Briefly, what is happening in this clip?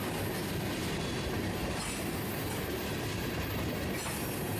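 Railroad tank cars of a freight oil train rolling past: a loud, steady rumble of steel wheels on the rails.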